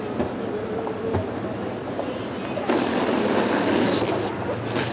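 Air hissing out of a latex party balloon as it is squeezed and deflated: a sudden loud hiss about three seconds in that lasts over a second, then fades. Street background noise runs underneath.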